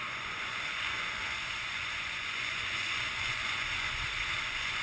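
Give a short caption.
Skis sliding over groomed snow, with wind rushing over the camera's microphone.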